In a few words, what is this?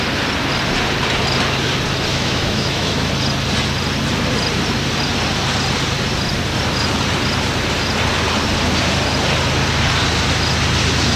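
diesel locomotive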